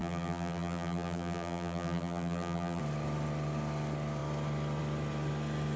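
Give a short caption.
Small Mariner outboard motor running steadily at cruising throttle, with the wash of the boat's wake.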